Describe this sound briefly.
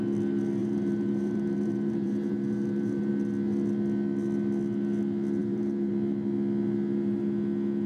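Boeing 757-200's jet engines at takeoff thrust, heard inside the cabin: a loud, steady drone with two strong low hum tones as the airliner lifts off and climbs.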